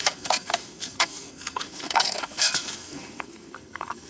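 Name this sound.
clinking objects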